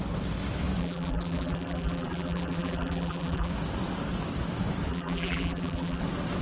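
Steady rushing wind on the microphone with a constant low hum of running fire-engine pumps under the spray of fire-hose water streams. A brief faint high sound comes about five seconds in.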